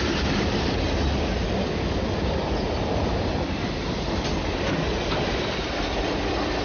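Boxcar rolling slowly along the rails as it is shunted, a steady rumble of wheels on track with a few faint clicks about four and a half seconds in.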